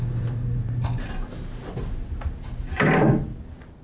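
A low steady hum that cuts off about a second in, a few faint scattered clicks, then one loud knock about three seconds in.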